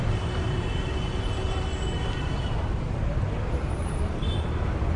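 Steady road traffic rumble of passing cars and buses.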